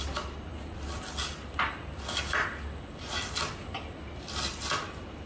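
Kitchen knife chopping a red onion on a plastic chopping board: quiet, uneven strokes, about two a second.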